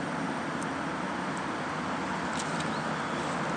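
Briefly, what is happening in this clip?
Steady outdoor background noise, an even hiss and rumble like distant road traffic, with a few faint clicks as a small plastic action figure is handled.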